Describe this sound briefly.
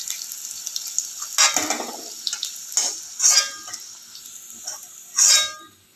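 Potatoes deep-frying in oil in a metal kadai, sizzling, as they are lifted out with a metal ladle that scrapes and clinks against the pan several times.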